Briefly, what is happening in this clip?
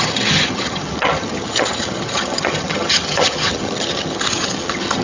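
Fabric ribbon being handled and hand-sewn with needle and thread: faint rustling with scattered soft clicks.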